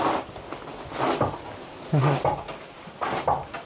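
Hand-worked fodder chopper blade cutting grass: four chopping strokes, about a second apart.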